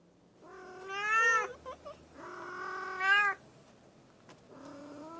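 Domestic cats meowing: three drawn-out meows of about a second each, the second the longest and loudest, the last quieter and lower in pitch, rising at its end.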